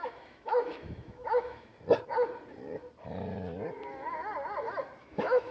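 Shepherd dog barking several times in short calls, with higher wavering whining calls at the start and around four and a half seconds in.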